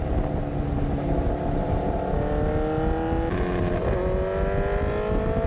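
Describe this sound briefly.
Motorcycle engine under way, the revs climbing and dropping back at each gear change several times.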